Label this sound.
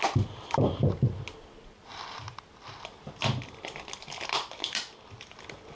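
plastic wrapping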